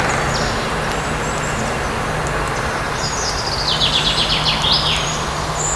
Lautertal, Germany - Duelling Woodpeckers
While walking to the area where I planned to record I heard three or four woodpeckers calling to each other. Luckily I had my Olympus LS-10 recorder in my hand and recorded them using the built in mics on the recorder.
2 March, 09:30